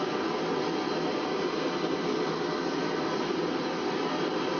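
Hand-held gas blowtorch burning with a steady hiss, heating a steel part to expand it for a tight interference fit.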